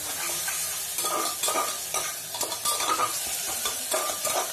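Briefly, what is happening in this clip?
Food sizzling as it fries in a pressure-cooker pot while a metal spatula stirs and scrapes against the pot.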